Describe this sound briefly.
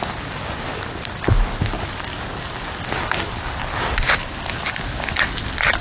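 Eggs frying in a pan.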